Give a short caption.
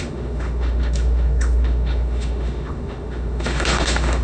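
Someone chewing cinnamon-coated popcorn: scattered small crunches.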